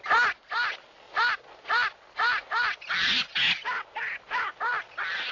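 Baboon calling over and over in short, arched screeches, two or three a second, while its hand is trapped in a hole.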